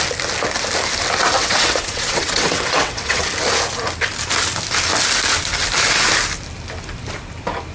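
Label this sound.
plastic bag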